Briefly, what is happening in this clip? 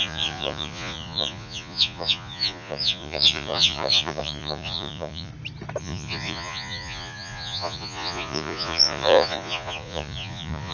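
A brood of native chicken chicks peeping continuously, many short, high, falling peeps overlapping one another.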